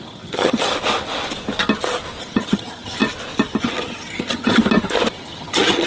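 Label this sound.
food handling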